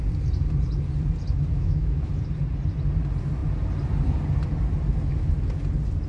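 Steady low rumble of a car being driven: engine and road noise heard from inside the cabin.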